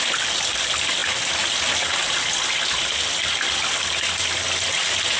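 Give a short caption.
Water trickling and splashing steadily in a shallow stream.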